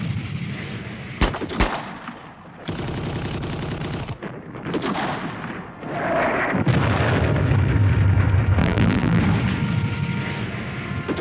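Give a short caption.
Gunfire.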